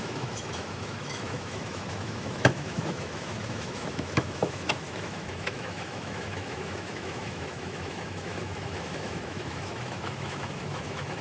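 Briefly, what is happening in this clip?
Metal scraper blade scratching and clicking against a cracked plastic car bumper as paint is scraped back around the damage, over a steady hiss.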